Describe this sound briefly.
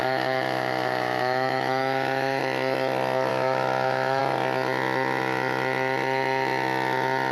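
Two-stroke chainsaw ripping a log lengthwise along the grain.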